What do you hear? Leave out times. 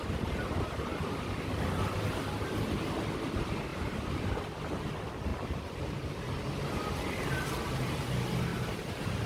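Busy street traffic: a continuous rushing wash of passing vehicles with a low engine hum underneath.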